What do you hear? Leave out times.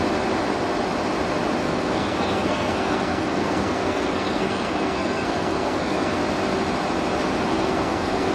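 Stationary EF81 electric locomotive idling at the platform: a steady fan-like hum of its running cooling blowers, with a constant tone.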